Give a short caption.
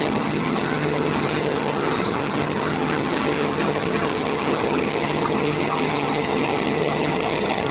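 Passenger coaches of a departing train rolling slowly past at close range, their wheels clattering over the rail joints. A steady squealing tone runs underneath the clatter.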